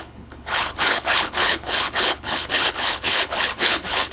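A hand saw cutting lengthwise through a pig carcass, splitting it down the middle through meat and bone, in quick rasping back-and-forth strokes at about four a second. The strokes pause briefly just after the start.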